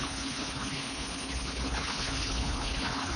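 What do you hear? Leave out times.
A cloth rubbing back and forth over the flat face of a black walnut board, buffing in its oil and beeswax finish: a scratchy hiss that comes and goes with the strokes, over a steady low hum.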